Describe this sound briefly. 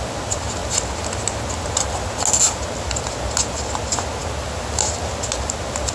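Origami paper being folded and creased by hand: faint, scattered crackles and rustles over near-silent room tone.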